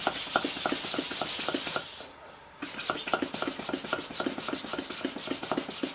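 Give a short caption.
Hand balloon pump being worked in quick, even strokes, each one a rasping rush of air, as it blows up a latex balloon.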